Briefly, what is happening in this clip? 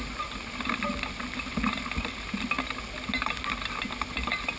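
Raindrops tapping irregularly on the camera's waterproof housing over a faint steady hiss of rain.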